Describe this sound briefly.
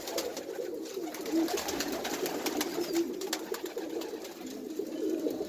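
A loft full of Birmingham Roller pigeons cooing together, a steady low warbling chorus, with scattered light clicks throughout.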